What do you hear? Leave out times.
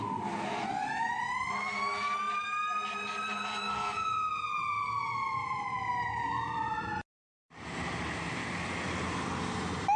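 Fire truck sirens wailing.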